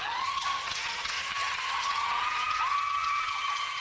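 Theatre audience applauding, a dense patter of many hands clapping, with several high rising-and-falling cries over the clapping.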